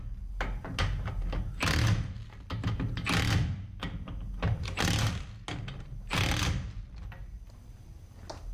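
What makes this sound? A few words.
impact wrench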